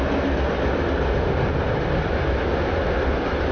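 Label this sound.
freight train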